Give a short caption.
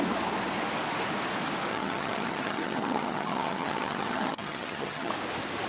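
Steady rushing and splashing of seawater moving around bridge pilings and rocks.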